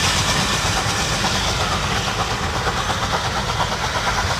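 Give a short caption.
Steam locomotive working a passenger train away.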